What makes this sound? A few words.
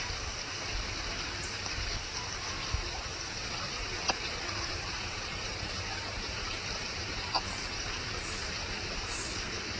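bird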